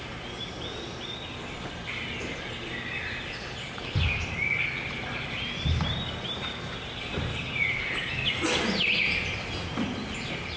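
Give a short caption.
Dancers' bare feet thudding on a wooden floor, with a few sharp knocks.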